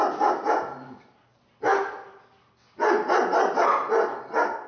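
Stifled human laughter in quick bursts, about five a second, coming in two runs that fade away, with a single burst between them.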